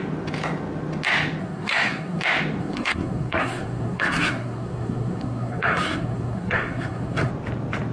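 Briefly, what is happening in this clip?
Chef's knife chopping garlic on a wooden cutting board: a few scattered knocks of the blade on the wood.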